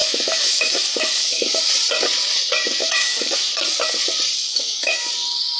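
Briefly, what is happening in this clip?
Chopped raw mango frying in ghee in a metal pot, sizzling steadily.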